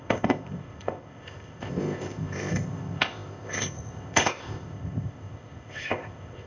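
Tools and metal parts knocking and clinking: about six separate sharp knocks, one near the middle ringing briefly like struck metal, over a steady low hum.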